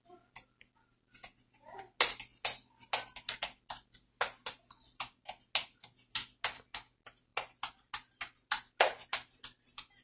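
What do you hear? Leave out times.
Hands patting a ball of moist corn masa dough to shape a tamal. A few soft pats come first.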